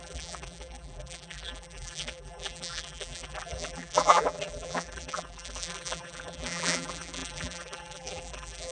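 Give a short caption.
Chihuahua puppies playing: scuffling and rustling on newspaper.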